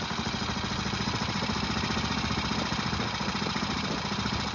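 Vintage British single-cylinder motorcycle engine idling steadily, with an even beat.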